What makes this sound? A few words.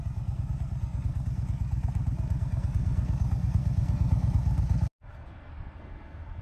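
motorcycle engine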